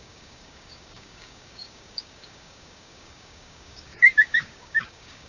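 An animal giving four short, loud calls in quick succession about three and a half seconds in, each a brief pitched yelp, preceded by a few faint high chirps.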